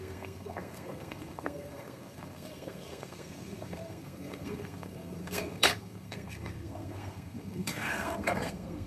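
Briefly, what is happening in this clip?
Fish curry bubbling and sizzling in a metal karahi on a gas burner.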